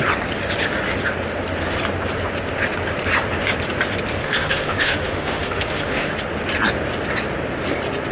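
Two small dogs play-wrestling: faint scuffling and irregular clicks of claws on concrete, with short, faint dog noises mixed in.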